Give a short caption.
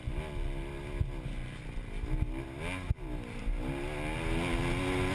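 Honda CRF150R's four-stroke single-cylinder engine revving up and down again and again as the dirt bike is raced around the track, with a few sharp knocks.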